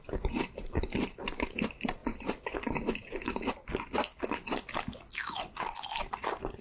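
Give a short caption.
Close-miked eating sounds of a person biting and chewing a chocolate tart, the pastry shell crunching in repeated sharp bursts between the chewing.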